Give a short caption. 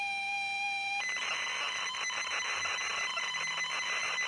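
ZX Spectrum loading a program from cassette tape.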